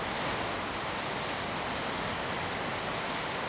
On the coast, Sound of the waves
Zoom H2n MS +XY
Taitung County, Taiwan, 30 October